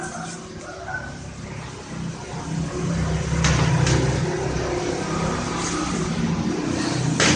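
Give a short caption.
Squeaky rubber chicken toy squealing as a puppy bites and chews it.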